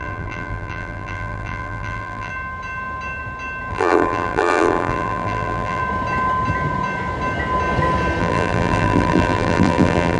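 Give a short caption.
Grade-crossing warning bell ringing rapidly.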